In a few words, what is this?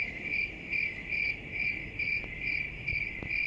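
cricket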